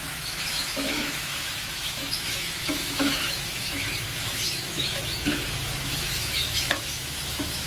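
Crispy battered prawns stirred with a metal spatula in a frying pan of thickened sweet-and-sour sauce: a steady sizzle, with scattered scrapes and clicks of the spatula against the pan.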